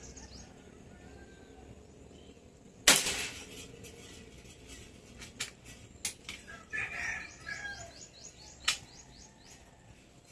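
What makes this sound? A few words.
air rifle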